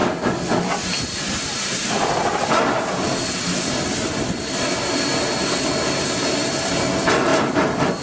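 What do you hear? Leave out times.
Small steam locomotive No. 201 working slowly under a heavy load. A steady hiss of steam runs throughout.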